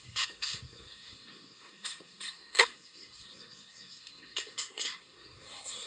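Close-up eating sounds of a person chewing a mouthful of rice and fish: a scattered string of short, wet mouth clicks and lip smacks, the loudest about two and a half seconds in. A faint high hiss of insects and birds runs underneath.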